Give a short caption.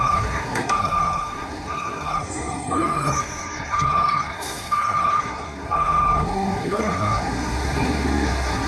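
Peterbilt 520 garbage truck with a McNeilus ZR automated side-loader body manoeuvring.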